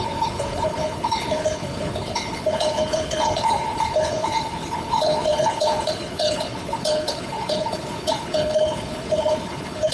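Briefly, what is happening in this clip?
Sheep bells clanking continuously and irregularly, several bells jangling at once, with a ringing at two steady pitches under many small metallic clinks.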